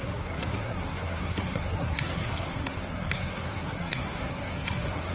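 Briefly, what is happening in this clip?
Light, scattered metallic clicks as the rotor and rollers of a CAV diesel injection pump are worked by hand, over the steady low hum of a running shop heater.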